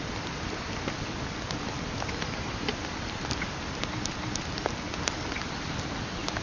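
Meltwater and thawing snow dripping from the trees, a faint steady background with scattered light taps of drops landing.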